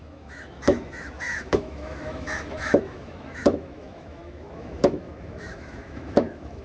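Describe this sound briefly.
A knife chopping through raw fish onto a wooden cutting table.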